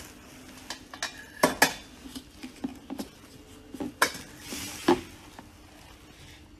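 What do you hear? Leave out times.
Metal parts of a mini electric hot pot clanking and rattling as its stainless steel steamer tray and pot are lifted out and set down, a handful of sharp clanks spread through.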